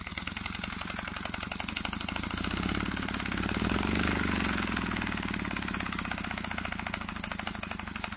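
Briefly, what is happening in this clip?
Single-cylinder paper model air engine running on breath blown through a pen tube, its paper exhaust puffing in a very fast, even beat.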